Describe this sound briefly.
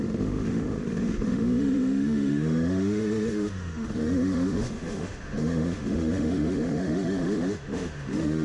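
Yamaha YZ250 two-stroke dirt bike engine being ridden off-road, revving up and down with the throttle.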